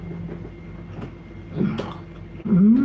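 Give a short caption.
Cutlery and dishes clinking: a table knife knocking against a plate in a few separate sharp knocks.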